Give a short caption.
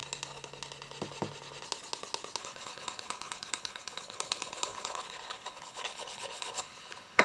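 Hands rubbing and scraping over a leather knife sheath.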